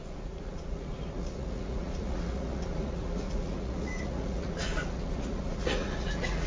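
Steady hum of a stationary bus's idling engine, heard from inside the bus, with a few faint clicks and rattles.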